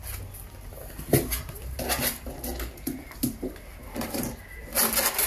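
Spaniel puppies moving about on a hard floor: a run of soft clicks, taps and scuffles, with a brief louder rustle about four and a half seconds in.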